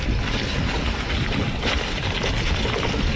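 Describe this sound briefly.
Mountain bike rolling downhill over dry leaves and dirt: steady tyre noise and wind rush on the microphone, with scattered crackles and knocks from the bumps.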